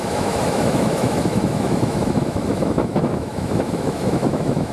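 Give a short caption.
Wind buffeting the microphone at the open window of a moving passenger train, over the steady noise of the coach running along the track.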